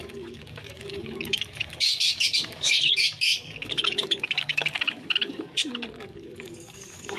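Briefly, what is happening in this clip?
A flock of budgerigars chirping and chattering.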